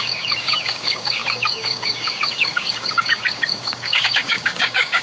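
Young chickens cheeping: many short, falling peeps, over an insect's steady high chirping at about five pulses a second. About four seconds in comes a burst of louder, sharper peeps as the birds take fright at a dog.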